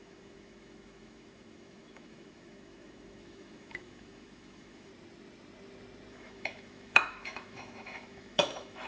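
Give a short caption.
Knife and fork clinking on a ceramic plate as a soft pastry is cut.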